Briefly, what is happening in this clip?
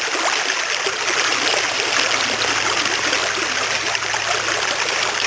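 Creek current flowing past, a steady rush of water.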